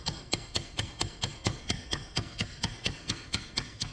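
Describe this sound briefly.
Hammer tapping metal on metal, seating a part in the weld-repaired clutch fork pivot boss of a Ford manual transmission.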